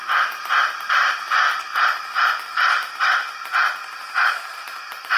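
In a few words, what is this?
model steam locomotive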